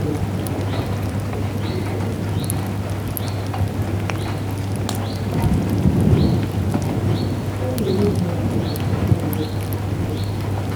water dripping down a pcv drainpipe after a storm
Sasino, Poland, 15 August